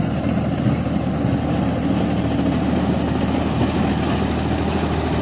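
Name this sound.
tractor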